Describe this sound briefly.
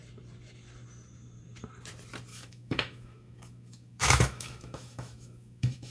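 Paper and cardstock being handled: a few short rustles and crackles.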